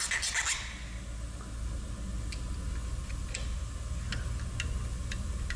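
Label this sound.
file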